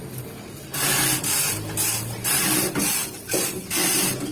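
Chain hoist being worked to move a truck differential axle hung on its chains, giving repeated short bursts of ratcheting and chain rattle. A steady low hum runs underneath.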